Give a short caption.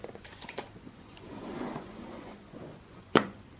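Paper tea-bag sachets rustling and crinkling as they are handled and slid into the compartments of a tea box, with scattered light taps and clicks.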